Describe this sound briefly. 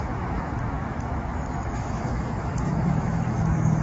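Campfire with a frying pan of onion and tomato on the grill: faint sizzling and crackling, with scattered small pops.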